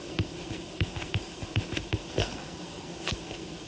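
Stylus tip tapping on a tablet's glass screen while handwriting: a string of light, sharp taps at irregular intervals, one for each stroke of the letters and bonds being drawn.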